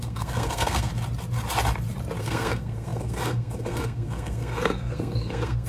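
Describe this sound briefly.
Freezer frost being bitten and chewed: a continuous run of crisp crunching and crackling as the packed ice crystals break in the mouth.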